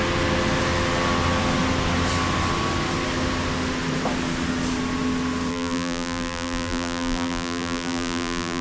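Steady low mechanical hum from a running motor, holding several constant tones, with a few faint ticks.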